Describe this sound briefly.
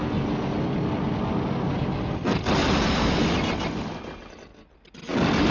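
Pitch-lowered, effects-distorted steam locomotive sound: a dense, rapid mechanical rattling chug.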